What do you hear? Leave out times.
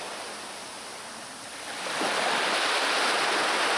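Sea surf.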